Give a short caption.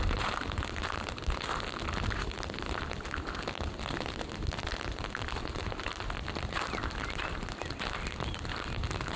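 Light rain pattering, a dense irregular crackle of drops, with occasional low rumbles.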